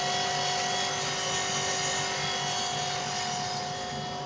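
Split air conditioner's outdoor unit running: a steady hum from the compressor and condenser fan, with a few constant tones over an even whir. The unit is on test after its burnt compressor terminal wires were replaced.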